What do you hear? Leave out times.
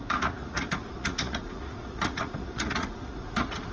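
Irregular runs of sharp clicks from a ratcheting hand tool, likely a screwdriver, turning a hose clamp on a black drain hose.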